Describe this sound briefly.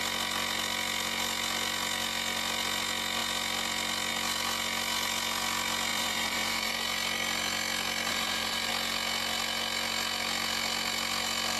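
The small electric air compressor built into a UIBI portable jump starter, running steadily as it inflates a car tire through its hose and chuck toward 39 PSI.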